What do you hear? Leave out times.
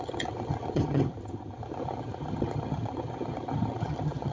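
Metal parts of a demolition hammer being handled: scattered sharp clicks and knocks of metal on metal, a few louder than the rest, over a steady background hum.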